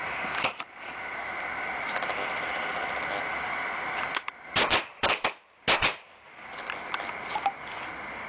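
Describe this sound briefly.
Firecrackers in a paper tube with a smoke bomb.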